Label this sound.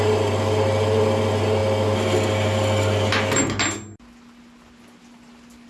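band saw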